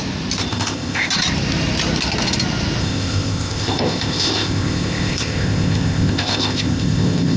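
Steady low hum of motor vehicle engines from street traffic, getting a little louder near the end. Over it come scattered sharp clinks and taps of a knife, ladle and china bowls on a metal food-stall counter.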